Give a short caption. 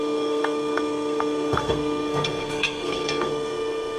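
Ironworker's press brake: a steady hum with scattered metal knocks and clanks as sheet steel is handled and bent in it.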